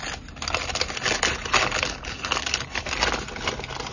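Crinkling and rustling of sticker sheets and their plastic packets being handled and sorted through, in irregular crackly bursts with short pauses.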